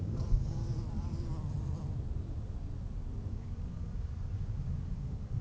Soundscapes > Nature
Bees on lavender in the summer
The recorder was placed next to a row of lavender in a sunny garden on a hot day. Bees coming and going and the low rumble of a distant aeroplane can be heard.
bee, bees, buzzing, field-recording, garden, lavender, summer